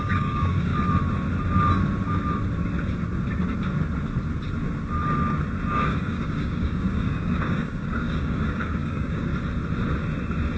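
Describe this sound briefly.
Steady low rumbling noise on the fire ground, from hose water flow and working equipment.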